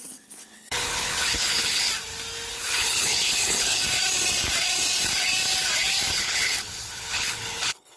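Handheld rotary tool with a small ball burr grinding into a sea shell: a harsh grinding hiss over a steady motor whine, swelling and easing as the burr works the surface. It starts about a second in and cuts off abruptly near the end.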